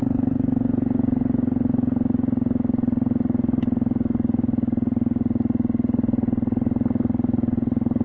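Honda CRF250L's single-cylinder four-stroke engine running steadily at low speed, an even drone with no revving.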